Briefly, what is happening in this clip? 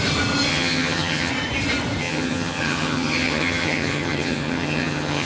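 Steel wheels of BNSF double-stack container well cars rolling past at speed: a loud, steady rumble of wheels on rail with light knocks from the rail joints, and thin wheel squeals sliding down in pitch now and then.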